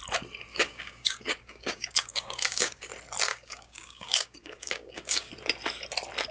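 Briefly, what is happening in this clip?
Close-miked eating.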